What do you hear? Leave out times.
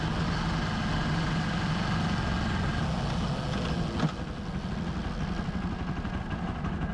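Hero Xpulse 200 4V Pro's single-cylinder engine running steadily as the motorcycle rides along a dirt trail, heard up close by the rear wheel and chain.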